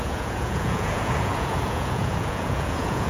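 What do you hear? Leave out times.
Steady street ambience: traffic rumble under a continuous wash of city noise, with no single event standing out.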